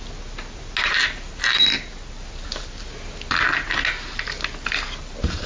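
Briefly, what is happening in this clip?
Metal CO2 capsules clinking and tapping against an Umarex MP 40 BB-gun magazine as they are slid into its gas chamber, with irregular clicks and knocks of the magazine being handled.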